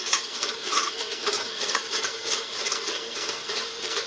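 KitchenAid stand mixer running with its paddle attachment, creaming butter and sugar in the bowl: a steady motor hum under a busy, irregular rattling clatter.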